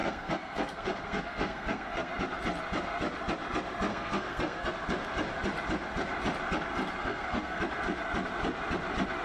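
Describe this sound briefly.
GWR 42xx 2-8-0T steam tank engine No 4247 hauling a goods train.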